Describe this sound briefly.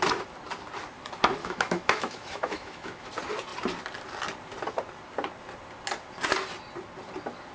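A cardboard toy box being cut open and unpacked by hand: irregular rustles, scrapes and knocks of cardboard and packaging, with short quiet gaps between.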